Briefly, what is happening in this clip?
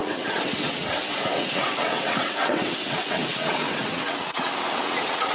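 Butterflied lamb leg sizzling on the hot grate of a gas grill as it is turned over with metal tongs and a spatula, with a few sharp clicks of the tools against the grate.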